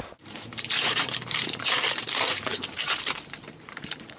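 Paper and plastic wrapping crinkling and rustling as a present is unwrapped from a paper gift bag. The rustling is busiest over the first three seconds, then tails off into a few light clicks.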